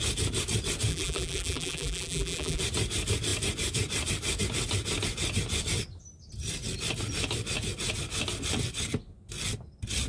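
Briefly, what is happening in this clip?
Hand wire brush scrubbed rapidly back and forth over the painted steel casing and mechanism of a vintage Salter milk scale, a harsh scraping rasp. It comes in several long runs broken by short pauses.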